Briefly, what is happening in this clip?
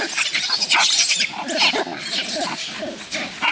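Macaques shrieking in a fight, one pinning and biting another.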